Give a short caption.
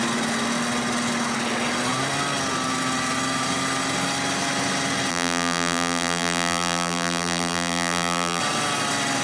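Snowmobile engine running steadily at trail speed, heard close up from the riding sled.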